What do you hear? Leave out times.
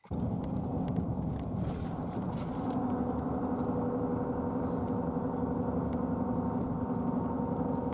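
Truck driving at road speed, heard from inside the cab.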